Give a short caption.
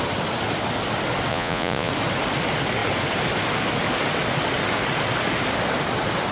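Rocky mountain stream rushing over small cascades, a steady loud water noise.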